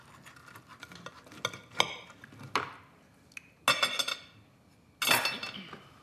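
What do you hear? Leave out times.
Cutlery clinking and scraping against dinner plates: scattered short, sharp clinks of metal on china, several of them loud, over a quiet room.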